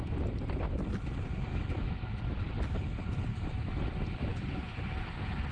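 Wind rushing over the microphone of a road bike's handlebar-mounted camera at racing speed: a loud, steady rumble.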